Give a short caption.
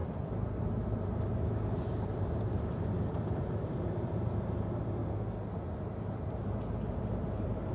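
Heavy truck's diesel engine running steadily under way with road noise, heard from inside the cab.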